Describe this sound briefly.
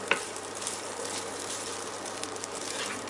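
Rice sizzling as it fries in a nonstick pan while a wooden spatula stirs and tosses it, with a steady crackle of small clicks.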